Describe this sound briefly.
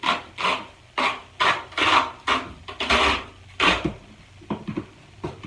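Pink roller bandage being pulled off its roll in about ten short, quick pulls.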